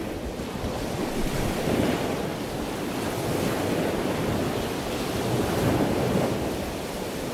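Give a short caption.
Ocean surf.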